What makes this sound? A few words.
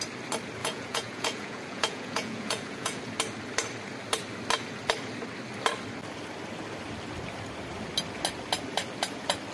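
hammer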